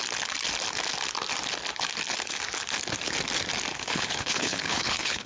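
Thin plastic toy packaging bag crinkling continuously as hands work it open, a dense crackle of many small clicks.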